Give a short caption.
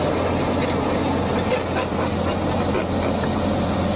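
Tata Hitachi crawler excavator's diesel engine running steadily with a deep hum.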